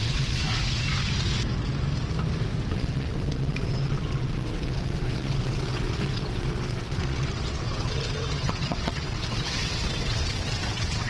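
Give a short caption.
Bột chiên (diced rice-flour cake) frying on a wide flat griddle, sizzling, with a metal spatula scraping and clicking against the pan, over a steady low rumble of street traffic.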